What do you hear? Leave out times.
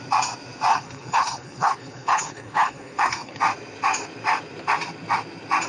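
O gauge model GWR pannier tank locomotive's DCC sound decoder playing steam exhaust chuffs as the engine pulls away with its train.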